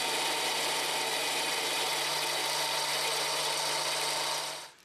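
Metal lathe running while a twist drill in the tailstock bores into the spinning metal workpiece, drilling the tap hole for an M12 thread. The steady cutting noise has a low motor hum under it and stops near the end.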